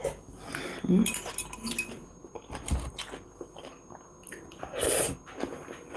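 A fork clinking and scraping against a bowl as someone eats a fresh vegetable salad, with biting and chewing in between and a louder noise about four and a half seconds in.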